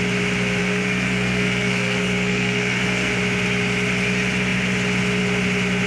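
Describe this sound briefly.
Outrigger boat's engine running steadily under way at cruising speed, a constant hum.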